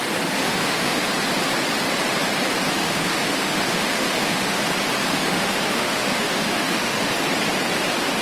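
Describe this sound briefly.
Waterfall running high after days of heavy downpours, whitewater pouring over rock ledges: a steady, unbroken rushing hiss.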